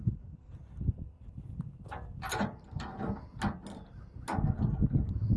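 Ratcheting wrench clicking as a nut is run onto a bolt holding a bolt-on tooth bar to a loader bucket's cutting edge. The clicks are sharp and come in scattered groups, a few around the middle and a quicker run near the end.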